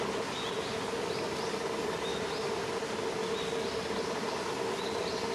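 Outdoor ambience: a steady hiss with a low hum, and faint short high chirps about once a second, some in quick pairs.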